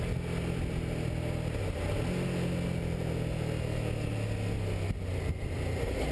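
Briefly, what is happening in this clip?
Motorcycle engine heard from behind the windscreen over steady wind noise.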